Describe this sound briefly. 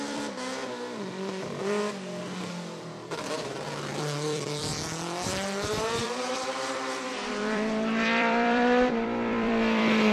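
Opel Ascona 2.0E race car's four-cylinder engine revving hard under full-throttle acceleration up a hillclimb.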